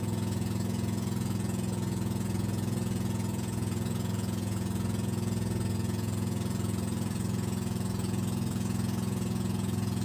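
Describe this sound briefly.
Engine of a small outrigger motorboat (bangka) running steadily while the boat is under way.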